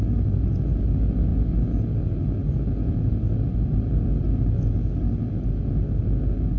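Steady deep rumbling drone with no clear beat, tune or separate events: a low ambient soundtrack bed.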